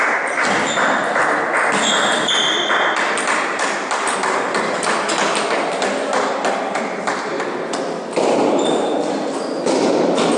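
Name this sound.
table tennis ball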